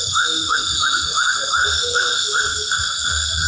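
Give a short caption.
Wild animal chorus: a steady high-pitched insect drone.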